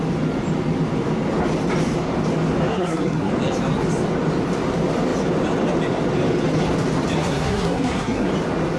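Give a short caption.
Interior of a Seoul Line 1 electric commuter train running along the line: a steady rumble of wheels on rail and a constant low motor hum, with a few faint clicks.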